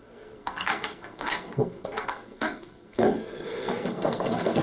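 Plastic film reel being moved by hand inside a developing tank of rinse water, to spread the wetting agent over the film: a string of sharp clicks and taps starting about half a second in, the loudest about three seconds in.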